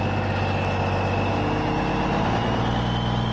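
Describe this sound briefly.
N14 Cummins diesel in a Peterbilt truck running, with a loud, high turbocharger whistle over the engine note.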